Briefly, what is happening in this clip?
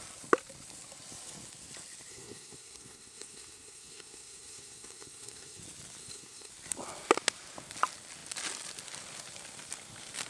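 Steak sizzling on a wire grate over campfire coals, a steady hiss with the fire crackling.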